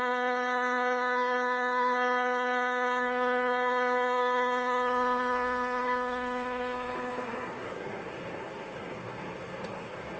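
Weiro SuperTIG 315EX inverter TIG welder's arc in high-frequency pulse mode, giving a loud, steady pitched hum. The hum fades out about seven seconds in as the automatic downslope ramps the current off, leaving a steady rushing noise.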